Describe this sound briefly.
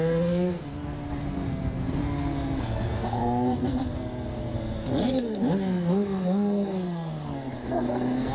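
Carbureted TM SMR 125 two-stroke supermoto engine under way through an aftermarket full exhaust, revving up through the gears with its pitch dropping back at each shift.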